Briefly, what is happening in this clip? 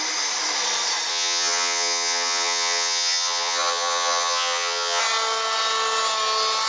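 Woodworking power tools cutting pine: a table saw runs and rips a board.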